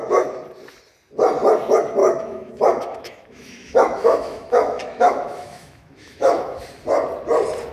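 A dog barking in quick runs of four or five barks, with short pauses between the runs.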